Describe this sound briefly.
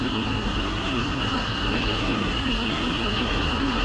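Steady running noise of a passenger train, heard from its open-air car as it climbs a grade: wheels on the rails and a low rumble, with a steady high-pitched hiss over it and wind on the microphone.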